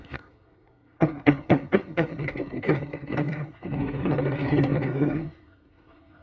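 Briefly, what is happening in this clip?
Yamaha PSR-S900 arranger keyboard played through its built-in speakers at full volume.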